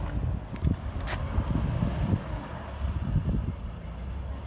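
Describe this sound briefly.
Wind buffeting a phone microphone outdoors: an uneven, gusting low rumble.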